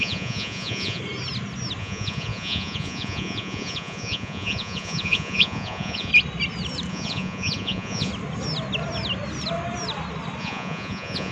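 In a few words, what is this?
chick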